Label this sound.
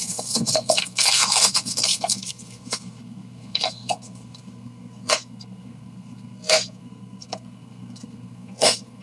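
box cutter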